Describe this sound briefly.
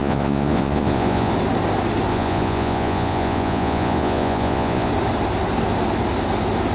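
Steady mechanical drone and hum of industrial machinery in a large steel hall.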